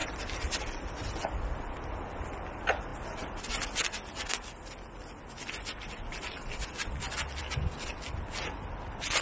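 Handling and rubbing noise on a small handheld gimbal camera's built-in microphone, with irregular sharp ticks and a low wind rumble.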